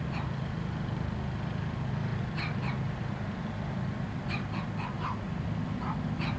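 Pietenpol Air Camper's rebuilt engine running at low taxi power, a steady low drone. Over it, an animal gives short high calls in clusters of two to four, several times.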